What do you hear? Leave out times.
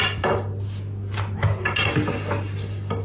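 Long, thin wooden rolling pin (oklava) rolling out dough on the counter.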